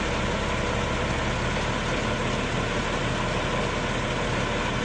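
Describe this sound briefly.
2005 Ford F-650 dump truck's diesel engine idling steadily while the raised dump bed is lowered.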